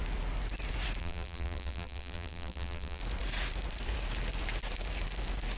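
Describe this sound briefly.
Newly lit tinder fire of birch bark and small twigs crackling and hissing as it catches.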